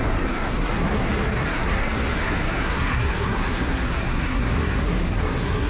Linsen N. Rd., Zhongshan Dist. - Walking on the road
Walking on the road, Environmental sounds, Traffic Sound, Binaural recordings, Zoom H4n+ Soundman OKM II
Taipei City, Taiwan, 6 February 2014, 13:36